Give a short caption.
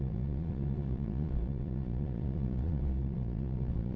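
Cabin noise of an Airbus A320 taxiing with its jet engines at idle: a steady hum and rumble with several constant tones running through it.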